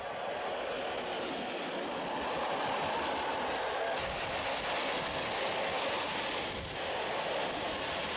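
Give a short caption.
Freight train passing at speed close by.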